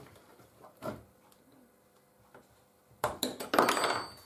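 Metal tool clinking and scraping against a chainsaw's newly fitted clutch, a few faint clicks first, then a louder clatter of metal on metal about three seconds in.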